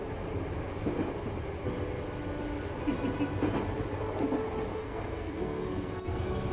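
London Underground Bakerloo line 1972 Stock train running, heard from inside the carriage: a steady rail running noise with faint whining tones and a sharp click about six seconds in.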